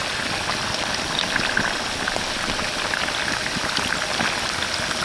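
Battered fish fillets deep-frying in a pot of hot oil, the oil sizzling and bubbling steadily with scattered small pops.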